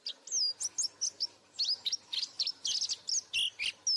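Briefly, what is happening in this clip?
White-eye (pleci) singing: fast strings of high, thin chirps and twittering warbles in long bursts, broken by a few short pauses.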